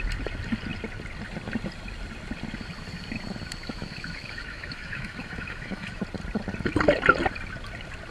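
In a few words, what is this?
scuba bubbles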